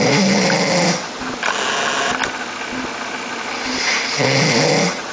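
A man snoring in his sleep: two long snores about four seconds apart, with a softer breathy exhale after the first.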